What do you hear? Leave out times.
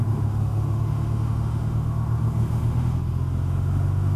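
BMW airhead air-cooled boxer-twin motorcycle engine running steadily as the bike rides at low speed in city traffic.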